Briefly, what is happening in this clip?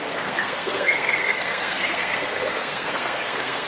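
Running stream: a steady rush of water flowing over stones, with small gurgles and splashes here and there.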